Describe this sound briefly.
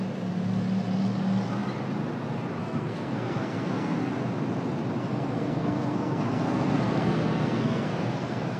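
Car engine and road traffic noise: a steady rushing hum.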